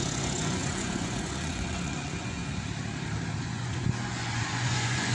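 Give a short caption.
Street traffic: car engines humming and tyres rushing on a city road.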